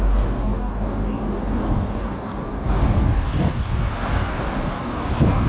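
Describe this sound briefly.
Outdoor city ambience: a steady rumble of traffic with wind buffeting the microphone.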